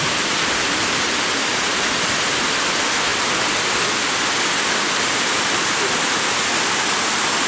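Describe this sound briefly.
Waterfall cascading over rocks close by: a loud, steady rush of water with no break.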